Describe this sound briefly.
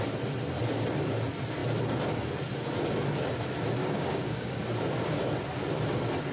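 Automatic car wash gantry's rotating brushes and water spray working over the car, heard from inside the cabin as a loud, steady swishing wash that swells and dips slightly.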